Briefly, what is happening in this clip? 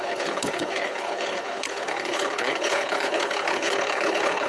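A BLUEROCK MWS-808PMO motorized wire stripper runs steadily: its 1 HP gear-driven motor and cutter rollers hum, with scattered clicks.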